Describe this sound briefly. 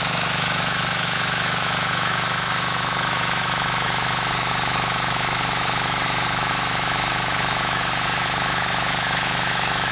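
Rotakt walk-behind rotary tiller running steadily under load as its tines work through garden soil.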